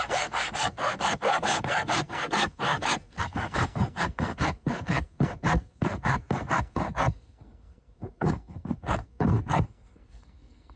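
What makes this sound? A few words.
hacksaw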